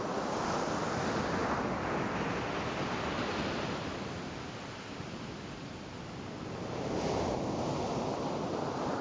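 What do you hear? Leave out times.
Small waves breaking and washing up a sandy beach: a continuous surf hiss that swells and eases.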